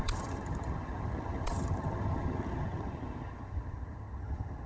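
Two thuds of conkers (horse chestnuts) dropping to the ground, about a second and a half apart, over a steady hiss that fades away after the second one.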